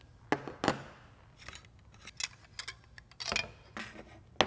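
Metal hand tools and stainless-steel fitting parts clicking and clacking: a spanner wrench and pliers being handled and set down on a wooden workbench while the fitting is taken apart. About half a dozen sharp clinks, the loudest near the end.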